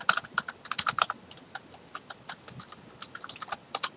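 Typing on a computer keyboard: a quick run of faint key clicks, thickest in the first second and a half, then sparser, with one sharper click near the end.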